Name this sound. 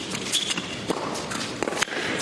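tennis match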